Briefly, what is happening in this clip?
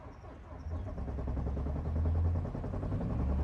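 Volkswagen Jetta TDI diesel engine being cold-started in freezing weather.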